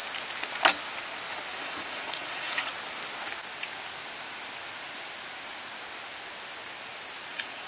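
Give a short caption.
A steady, high-pitched insect drone, like cicadas, goes on throughout. Over it come a handful of sharp cracks and knocks as a cleaver chops through the ribs of a raw duck; the loudest.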